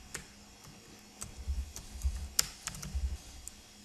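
Typing on a computer keyboard: irregular keystroke clicks, with a few dull low thuds in the middle.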